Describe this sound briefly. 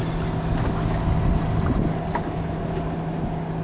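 Boat motors running.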